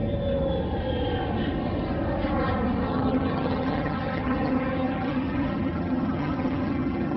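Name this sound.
engine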